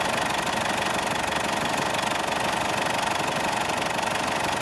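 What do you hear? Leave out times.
Mazda BT-50 common-rail diesel engine running steadily with the bonnet open.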